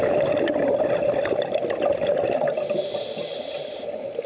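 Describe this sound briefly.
Scuba diver breathing through a regulator underwater.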